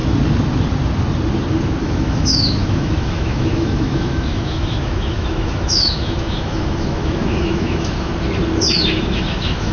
篤行十村, Magong City - In large trees
In large trees, Wind, Birds singing, Traffic Sound
Zoom H6 Rode NT4